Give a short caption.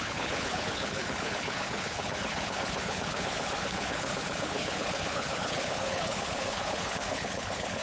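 Cessna 172's single piston engine running at low power on a landing approach.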